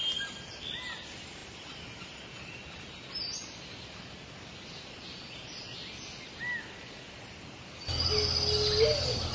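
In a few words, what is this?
birds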